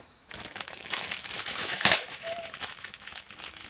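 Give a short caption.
Clear plastic bag crinkling as a bagged plastic model-kit runner is handled.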